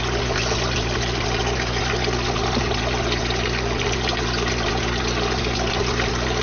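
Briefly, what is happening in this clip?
Water trickling steadily through an aquaponics system, with a steady low hum underneath.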